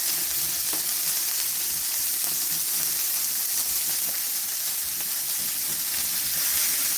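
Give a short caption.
Beef smash burger patties sizzling steadily on the hot steel top of a Char-Griller flat iron griddle.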